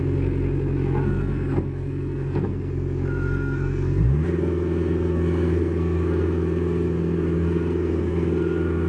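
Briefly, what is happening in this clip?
Gehl RT175 compact track loader's diesel engine idling steadily.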